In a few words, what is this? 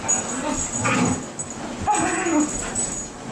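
dogs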